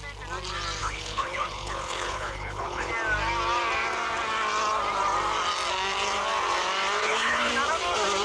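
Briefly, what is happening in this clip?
Competition car engine in a dirt-trial run, revving hard and rising and falling in pitch with each gear change and lift.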